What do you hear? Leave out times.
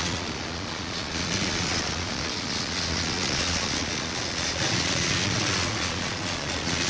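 Double-stack intermodal train's loaded well cars rolling past close by, steel wheels on the rails giving a steady loud rumble with wheel clicks over the joints.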